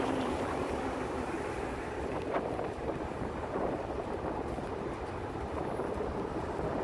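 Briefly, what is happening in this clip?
Steady rush of a moving passenger train with wind buffeting the microphone, and a few faint clicks.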